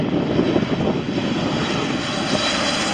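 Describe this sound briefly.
Boeing 737 jet engines on final approach passing low overhead.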